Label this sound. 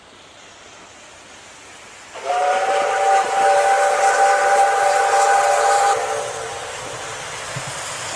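steam locomotive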